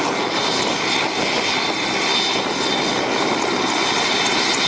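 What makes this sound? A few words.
helicopter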